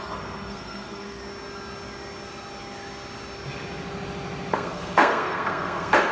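CNC router spindle running with a steady whine as the head moves between hole positions. From about four and a half seconds in, the bit plunges into the wooden board in three short, loud, noisy bursts.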